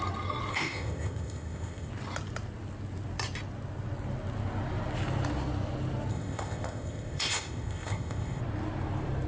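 Perforated metal spoon scraping and knocking against a wide pan while turning cooked rice, with a sharp clink about half a second in, a second loud one near the end and a few softer taps between. A low steady hum runs underneath.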